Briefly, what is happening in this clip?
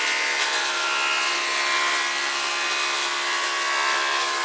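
Wood planing machine running steadily with a constant whine while cutting timber.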